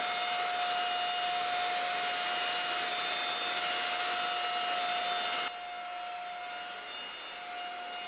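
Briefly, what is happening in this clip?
Alfawise AR182BLDC cordless stick vacuum running on carpet with its motorised power brush: a steady high motor whine over the rush of air.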